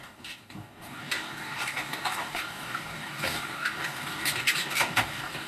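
Dishes being washed by hand in a kitchen sink: plates and cutlery clatter and clink, with water running steadily from about half a second in.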